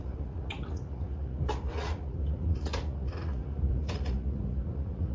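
A spoon stirring chili in a large stainless steel pot, knocking against the pot with about half a dozen scattered sharp clinks over the first four seconds, over a low steady hum.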